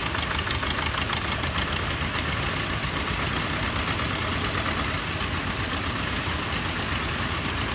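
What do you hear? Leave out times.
Small tractor diesel engines running steadily: first a Vladimirets T-25's two-cylinder air-cooled diesel working a mounted plow.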